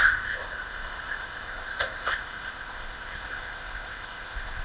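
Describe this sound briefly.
Steady background hiss from the recording microphone, with a few short faint clicks.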